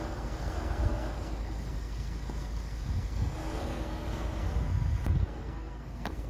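Chairlift running: a steady mechanical hum and rumble from the lift machinery, with two sharp clicks in the second half, about a second apart.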